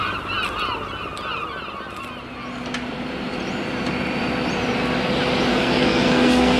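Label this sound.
geese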